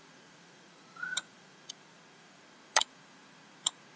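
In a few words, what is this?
computer mouse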